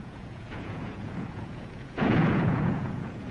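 Cannon fire: a single heavy boom about one and a half seconds in that dies away over about a second and a half, over a steady hiss.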